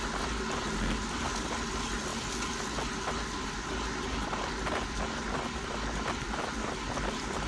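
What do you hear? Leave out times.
Steady rushing wind noise buffeting a bicycle-mounted microphone at about 45 km/h, with tyre and road noise from the bunch underneath.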